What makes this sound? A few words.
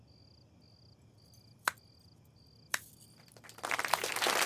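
applause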